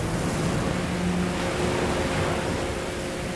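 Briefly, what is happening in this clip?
E-flite Timber RC plane's electric motor and propeller running at a steady pitch, picked up by a camera mounted on the wing under heavy wind rush.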